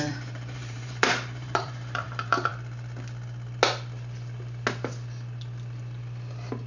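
A stainless steel mixing bowl with a fork in it clatters and rings as it is moved on the counter, then a hand-held can opener clicks and clunks as it is clamped onto a small tin can and turned around the rim, with irregular sharp clicks every second or so.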